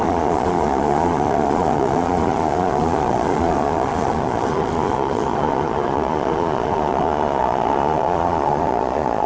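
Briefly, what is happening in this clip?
Siemens C651 metro train running at speed through a tunnel: a steady rumble of wheels and running gear.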